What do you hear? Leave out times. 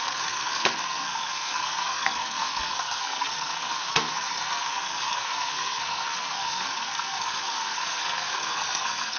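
Kitchen faucet spray running steadily, the water falling onto a parrot and into a stainless steel sink.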